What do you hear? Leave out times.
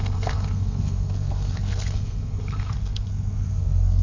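Hands splashing and sloshing in shallow muddy water.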